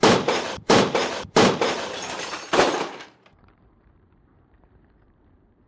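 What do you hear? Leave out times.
A chain-flail baseball bat smashing a plastic printer, breaking its plastic and the glass inside.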